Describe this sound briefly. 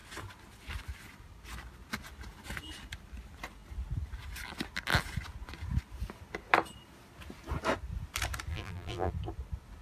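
Paper shop towel rustling and crinkling in the hands as a small two-stroke brush-cutter carburetor is wiped dry in it, in irregular crinkles.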